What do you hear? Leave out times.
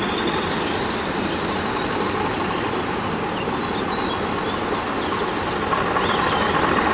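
Distant diesel locomotive running.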